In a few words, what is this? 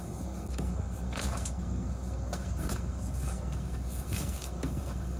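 hum and clicks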